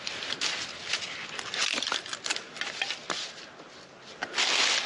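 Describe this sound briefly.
Wood being processed with a knife batoned by a wooden stick: many sharp wooden knocks at an uneven pace, with a few longer noisy sounds between them.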